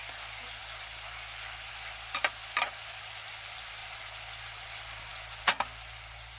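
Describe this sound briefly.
Shrimp and vegetables sizzling in hot oil in a frying pan while a metal spatula stirs them, scraping and knocking against the pan now and then.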